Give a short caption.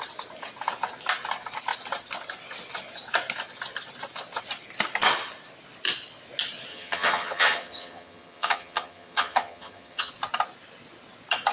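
Screwdriver unscrewing the cover screws from a DVR's sheet-metal case: irregular clicks, taps and scrapes of the driver tip and screws against the metal.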